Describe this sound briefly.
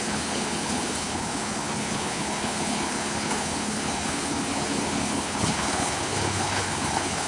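Engines of tree-service trucks running steadily, their speed stepping up and down a few times, with street traffic passing close by.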